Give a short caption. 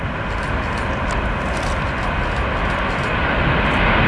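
Boeing 747-400ER's four turbofan engines at takeoff thrust during the takeoff roll.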